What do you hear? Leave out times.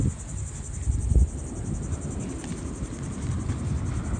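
Wind rumbling on the phone's microphone.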